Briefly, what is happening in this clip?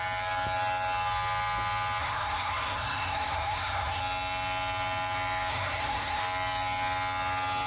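Electric hair clipper running steadily, buzzing as it cuts short hair in a taper.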